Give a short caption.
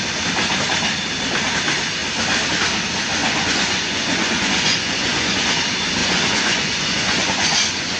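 Wheels of a long freight train's wagons rolling past at speed: a steady, loud rumble with fast clickety-clack over the rail joints.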